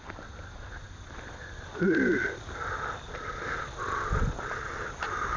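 A short vocal sound from a person about one and a half seconds in, then a faint sound repeating about twice a second, with one low thump near the middle.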